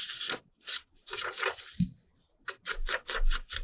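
Ink blending tool rubbed and dabbed along the edges of scrapbook paper. It starts as a brushing scrape, then after a few separate strokes becomes a quick run of short scuffing strokes, about five a second, from about halfway through.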